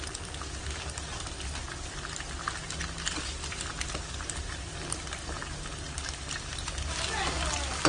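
Diced tofu sizzling and crackling as it fries in oil in a pan, turned now and then with a metal spoon. A single sharp click stands out near the end.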